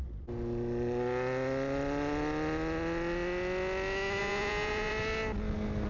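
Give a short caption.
Kawasaki Z1000 inline-four engine through a MIVV Double Gun slip-on exhaust, accelerating hard under way.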